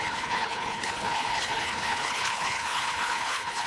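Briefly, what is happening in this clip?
Several Eco Expert Junior electric model racing boats running together: a high, steady electric-motor whine, with other motor whines sliding up and down in pitch as boats pass and turn.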